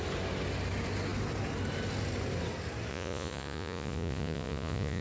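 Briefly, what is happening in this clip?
Street traffic.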